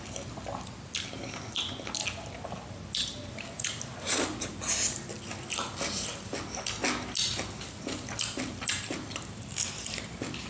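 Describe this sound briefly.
Close-up eating sounds of a man eating rice and cooked leafy greens with his hand.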